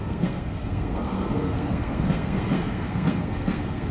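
Pullman railway carriages rolling past at low speed: a steady rumble from the wheels, with clicks every half second or so, often in close pairs, as the wheels cross rail joints.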